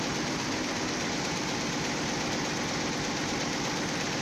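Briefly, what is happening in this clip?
Schiffli embroidery machine running, a dense steady mechanical clatter from its row of needles and shuttles stitching.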